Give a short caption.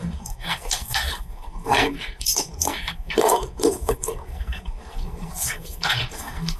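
Small clicks and scrapes of steel tweezers and a stainless steel watch case being handled while a Seiko 7S26A movement is taken out of its case.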